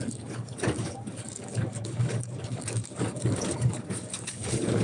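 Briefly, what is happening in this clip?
Ride noise in a moving small vehicle: a steady low engine drone with irregular rattles and knocks throughout.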